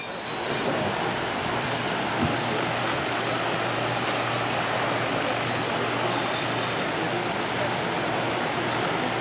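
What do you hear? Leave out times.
A metal bell rung rapidly.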